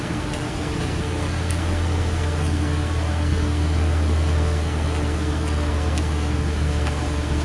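A steady low mechanical drone, swelling a little in the middle, with a few faint crunches of a chow chow chewing kibble.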